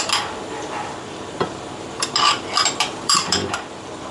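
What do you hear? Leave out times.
Metal spoon clinking and scraping against a ceramic bowl while spooning out a mussel vinaigrette, in a few short runs of light clinks with quiet between.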